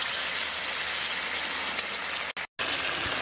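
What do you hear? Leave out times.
Tomatoes and spice paste sizzling in hot mustard oil in a metal wok: a steady frying hiss, with a few light clicks and scrapes from a metal spatula stirring.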